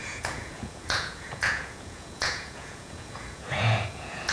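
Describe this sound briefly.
Finger snaps: about eight sharp single clicks at uneven intervals.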